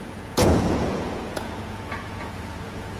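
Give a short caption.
Toyota Camry's hood being closed.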